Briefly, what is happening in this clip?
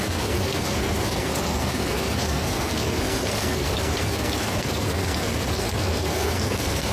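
Steady rain falling onto a wet yard with puddles, a continuous patter sprinkled with the small taps of single drops.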